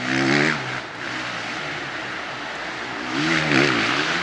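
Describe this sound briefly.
Motocross bikes' engines revving on the track.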